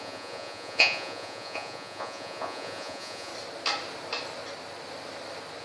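Wooden spatula stirring chickpea gravy in a kadai, knocking against the pan about six times, the sharpest knock about a second in, over a steady hiss.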